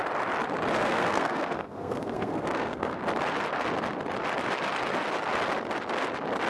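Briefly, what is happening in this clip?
Loud, unsteady wind rushing over the microphone of a camera riding in a moving vehicle, with vehicle noise beneath it.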